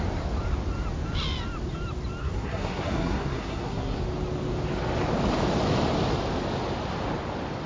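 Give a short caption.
Gulls calling over a steady wash of wind and surf: scattered calls through the first part.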